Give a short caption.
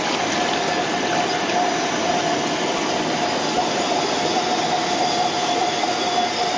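Polystyrene picture-frame profile extrusion line running: a steady industrial machinery noise with a constant whine over a broad hiss.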